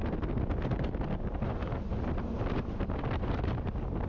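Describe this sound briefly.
Heavy wind buffeting the microphone on an open jet boat running at speed, over the steady rush of the boat's engine and the water.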